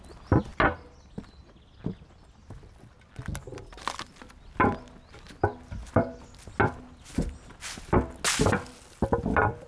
Tallinn, Kopli, Maleva, trackbed
tallinn, kopli, walk along an unused track, on concrete covers over manhole
Tallinn, Estonia